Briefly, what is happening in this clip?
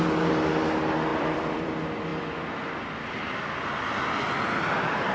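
Old Eastern Bloc cars driving past one after another, each engine and its tyre noise swelling and fading as it goes by.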